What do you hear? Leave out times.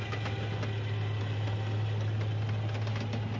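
Assault Amphibious Vehicles (AAV7) driving past on their tracks: a deep, steady diesel engine drone with track noise, swelling and shifting in pitch as the vehicles go by.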